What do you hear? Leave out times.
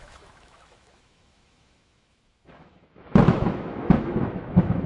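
Thunder.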